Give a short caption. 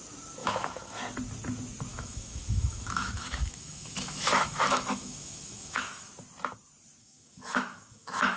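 Chef's knife chopping on a wooden cutting board, slicing through mushrooms, crisp green bell pepper, and garlic and red onion. The knife strikes come at an uneven pace.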